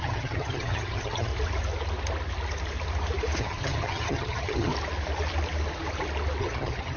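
Shallow stream trickling around rocks, with a steady low rumble underneath.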